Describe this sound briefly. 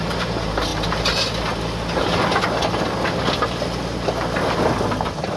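JCB 3DX backhoe loader's diesel engine working under load as the front loader bucket is driven into a heap of stones, the stones grinding, scraping and knocking against each other and the steel bucket. The engine revs up as the bucket pushes in, and the crunching of rock comes in repeated surges.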